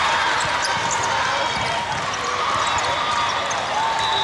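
Volleyballs being struck and bouncing on indoor courts, echoing in a large hall, over a steady hubbub of spectators' voices, with a few short squeaks.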